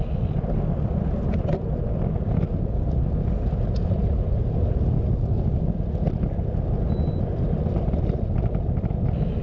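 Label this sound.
wind noise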